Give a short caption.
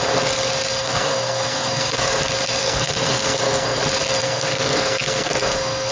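Bissell AeroSwift vacuum cleaner running with a steady whine, crackling and clicking over and over as it sucks up crunchy debris.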